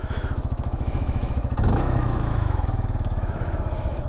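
2023 CFMOTO Papio's 126cc single-cylinder engine idling with a steady, even putter, picked up through the rider's helmet-mounted microphone. About two seconds in there is a brief louder rush of noise.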